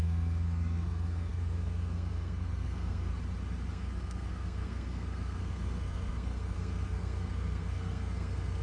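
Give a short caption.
Mazda MX-5 (NC) with a swapped-in 2.5-litre four-cylinder engine, heard from inside the cabin as it accelerates.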